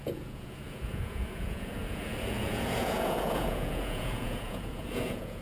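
Muffled rustling and handling noise picked up by a race-car cockpit camera in its housing, swelling about two and a half seconds in, over a low steady hum.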